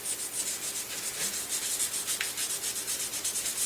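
Hand sanding with a small sanding pad on a harp's varnished wooden pillar: quick, even back-and-forth strokes, about four or five a second. The sanding is rubbing off paint marks that sit on top of the finish.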